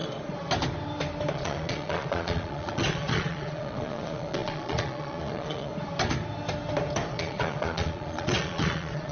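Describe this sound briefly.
Automatic wire-forming machine for bucket handles running: steel wire fed through the rollers and bent on the forming die, with rapid irregular metallic clicks and clacks over a steady machine hum.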